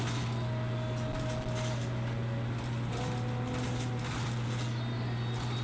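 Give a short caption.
A loud, steady low hum, with repeated short bursts of crackling and rustling over it.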